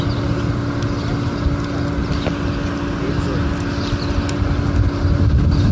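Outdoor wind buffeting the microphone as an uneven low rumble over a steady faint hum, with a few faint high chirps.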